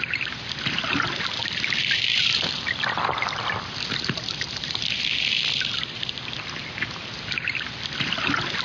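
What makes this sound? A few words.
water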